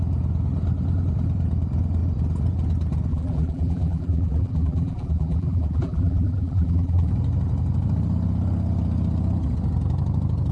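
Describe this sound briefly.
Harley-Davidson Softail Heritage Classic's V-twin engine and exhaust running while ridden, its pitch rising and falling with throttle changes.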